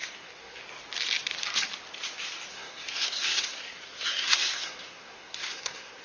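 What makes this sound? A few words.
rustling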